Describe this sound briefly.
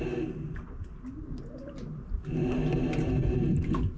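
Fishing reel being cranked to retrieve the line, right beside the microphone: a steady gear whir in two stretches with a short pause between.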